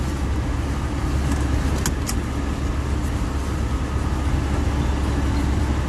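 A car running, heard from inside the cabin: a steady low engine rumble with the air-conditioning fan blowing. Two small clicks come about two seconds in.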